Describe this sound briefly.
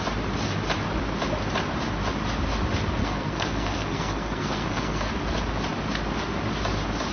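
Small paintbrush dabbing and stroking chalk paint onto a wooden dresser: a quick, irregular run of short brushy taps and scrapes, working the colours into a blend.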